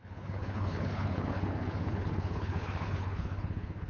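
Motorcycle engine running steadily with a fast, even beat of firing pulses, starting abruptly right at the beginning.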